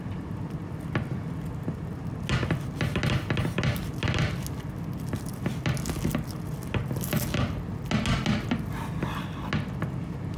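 Large kitchen knife cutting through a bagel sandwich on a wooden cutting board. It makes a run of crisp, uneven crunches and knocks as the blade saws through the crust and filling and meets the board.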